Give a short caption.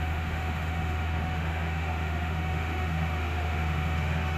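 Iseki compact tractor's diesel engine running steadily under load while it pulls a rotary tiller through a flooded rice paddy.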